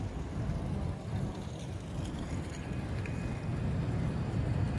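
A steady low rumble of background noise, without distinct events.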